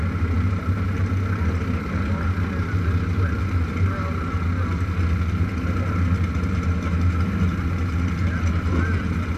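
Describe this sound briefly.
Motorcycle engine idling steadily, a low, even hum, with indistinct voices in the background.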